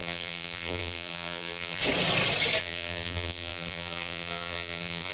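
Whole climbing perch frying in oil in a nonstick pan over low heat: a steady sizzle with small crackles. A single sharp tick about three and a half seconds in.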